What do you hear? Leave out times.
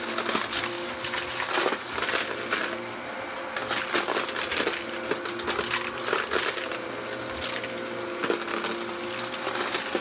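Dyson upright vacuum cleaner running on carpet, its motor holding a steady tone, with a constant crackle and rattle of grit and debris being sucked up through the head.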